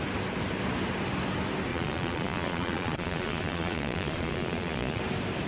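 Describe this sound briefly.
Rubber milling (creper) machines running together: a steady din of geared rollers with water running over them, and a faint constant hum underneath.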